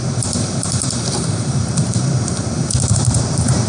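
Computer keyboard typing: two short runs of keystrokes, one about half a second in and another about three seconds in.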